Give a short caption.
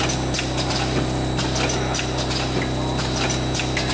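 Powder sachet packing machine (vertical form-fill-seal type) running: a steady motor hum with a repeated run of sharp clicks from its feeding and sealing mechanism.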